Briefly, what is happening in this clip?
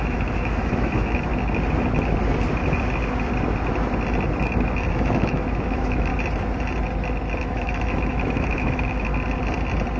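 Alaska Railroad diesel locomotive under way: a steady engine drone mixed with the rumble of wheels rolling on the rails, heard from the front of the locomotive.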